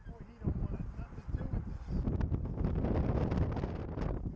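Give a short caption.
Wind buffeting the microphone, a loud low rumble that swells and eases in gusts.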